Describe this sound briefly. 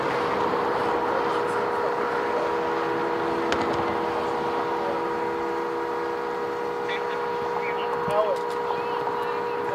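A car horn sounding continuously on two steady notes, loud and unbroken.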